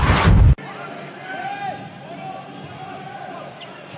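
A loud rising whoosh with a deep boom for a title graphic, cutting off suddenly under a second in. Then the sound of a handball game in a near-empty sports hall: shoes squeaking on the court and the ball bouncing.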